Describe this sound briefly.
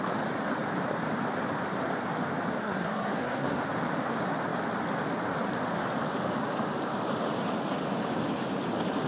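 Waterfall cascade: white water rushing over smooth rock close by, a loud, steady, unbroken rush of water.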